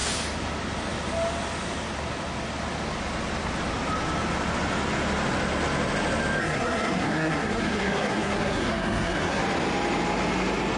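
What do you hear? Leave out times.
City bus engines running as buses pass on a rain-wet street, the engine pitch rising and falling as they pull away, over a steady hiss of tyres on wet pavement.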